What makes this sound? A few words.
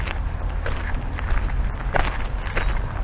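footsteps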